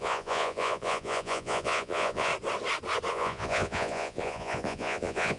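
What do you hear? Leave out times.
A fluffy towel scrubbing a plastic truck door panel in rapid back-and-forth strokes.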